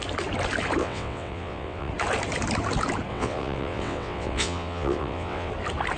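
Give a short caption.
Steady flow of creek current.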